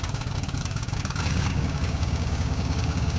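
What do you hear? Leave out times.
Diesel-electric freight locomotive's engine running with a steady low rumble.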